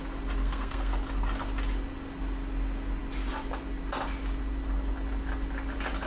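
Scattered small clicks and scrapes of a screwdriver taking the keyboard screws out of a Samsung R540 laptop's plastic bottom case, over a steady low electrical hum.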